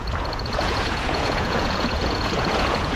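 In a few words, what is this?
ocean waves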